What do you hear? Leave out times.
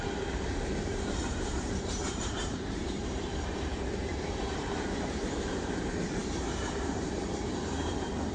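Loaded mixed freight train of covered hoppers, tank cars and boxcars rolling past at close range. Its steel wheels make a steady, loud rumble and clatter on the rails, with no let-up as car after car goes by.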